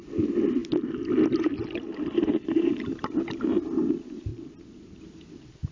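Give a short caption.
Muffled underwater sound from a submerged camera: water sloshing and gurgling in uneven swells, louder in several stretches, with many scattered sharp clicks.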